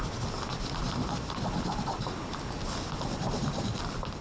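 Oil pastel scratching across paper in quick, short back-and-forth strokes, several a second, drawing scratchy lines. Faint, and thinning out near the end.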